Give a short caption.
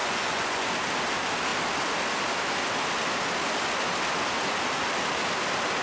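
Heavy rain pouring down in a steady, loud hiss that holds unchanged throughout.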